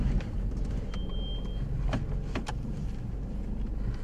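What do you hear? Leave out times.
Steady low engine hum heard inside a Mini's cabin.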